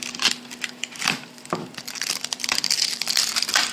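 Plastic shrink wrap being torn and peeled off a phone's retail box: irregular crinkling and rustling broken by several sharp snaps, the loudest near the end.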